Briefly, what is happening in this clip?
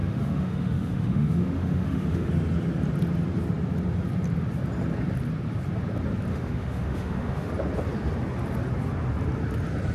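Steady city road traffic: vehicle engines running and tyres on the road.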